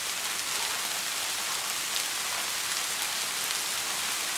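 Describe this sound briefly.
Steady rain falling, an even hiss of many fine drops pattering on a surface.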